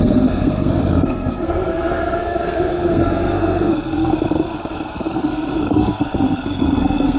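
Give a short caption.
A low, continuous roaring rumble that carries on without a break.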